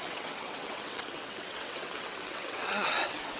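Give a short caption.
Steady rushing, water-like noise.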